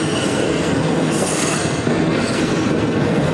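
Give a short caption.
Double-stack container well cars rolling past on a curve: steady loud steel-wheel rumble with clacks over the rail joints and short, high wheel squeals here and there.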